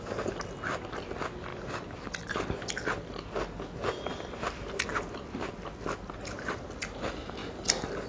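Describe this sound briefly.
Close-miked eating by hand: chewing and crunching with many sharp mouth clicks, and fingers mixing rice on a plate.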